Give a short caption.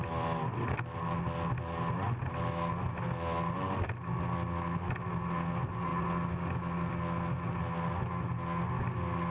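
Racing powerboat's engine running flat out, recorded onboard over a dense rush of wind and water; the revs rise and fall several times as the boat runs through rough water.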